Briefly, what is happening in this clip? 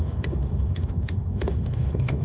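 Scattered sharp clicks and a brief rustle from hands handling a plastic oil filter housing cap and filter element while a new O-ring is fitted, over a low steady rumble.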